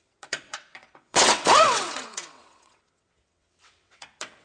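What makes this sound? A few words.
impact wrench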